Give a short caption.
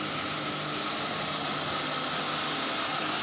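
Mitsubishi Fuso 220 PS 6x4 dump truck's diesel engine running steadily under load as the truck crawls through deep mud and passes close by.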